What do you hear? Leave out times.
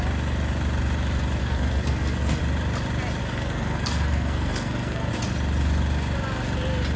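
A steady engine hum at idle, under a background of crowd voices.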